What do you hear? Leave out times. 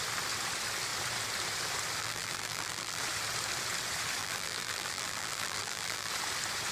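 Small waterfall: a thin stream of water spilling over a low stone ledge and splashing onto the rocks and shallow pool below, with a steady, even splashing rush.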